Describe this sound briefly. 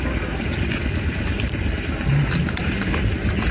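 A steady low rumble like a motor running, with scattered light clicks and ticks over it.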